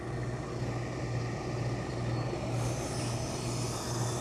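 A steady low mechanical hum throughout, joined about two and a half seconds in by the hiss of steam from a gravity-feed steam iron pressing the trouser seam.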